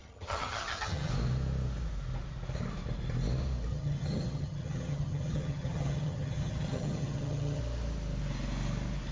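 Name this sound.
car engine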